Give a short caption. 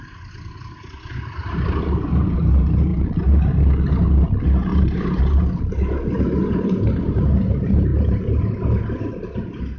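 Automatic car wash spraying water onto the car, heard from inside the cabin.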